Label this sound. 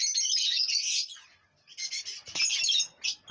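lovebird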